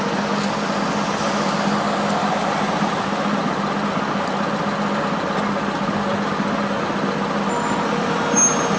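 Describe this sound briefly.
Steady city street traffic noise with the constant engine hum of a heavy vehicle such as a truck or bus.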